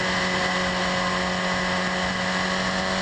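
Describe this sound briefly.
2015 BMW S1000RR's inline-four engine running at steady cruising revs.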